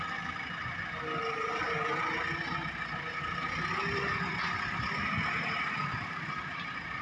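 JCB backhoe loader's BS4 diesel engine running steadily as the machine drives and levels sand with its front loader bucket.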